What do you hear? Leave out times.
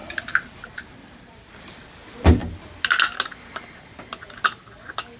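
Plastic shower valve cartridge being worked out of its brass valve body and handled: scattered light clicks and knocks of plastic on metal.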